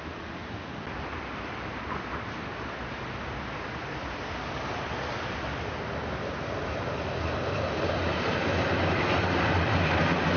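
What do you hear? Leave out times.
Articulated electric tram approaching and running past on its rails.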